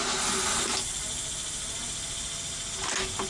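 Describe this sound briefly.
Mechanical piano-key transport buttons on a Skantic VCR-LP (Philips N1700 clone) video recorder clunking as they are pressed.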